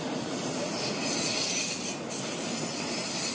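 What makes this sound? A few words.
freight train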